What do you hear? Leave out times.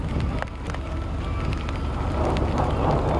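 Strong storm wind rumbling on the microphone, with scattered sharp taps of rain.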